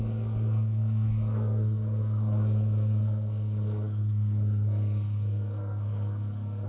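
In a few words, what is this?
gunshot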